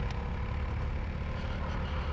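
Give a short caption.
Racing go-kart engine running hard at racing speed, its pitch rising and falling a little through the corners, over a dense low rumble.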